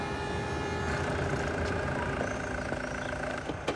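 Steady low rumble of city traffic, with several steady high tones held above it that change about a second in.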